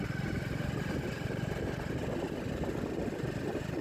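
A vehicle's engine running steadily on the move along a road, a rapid low pulsing rumble.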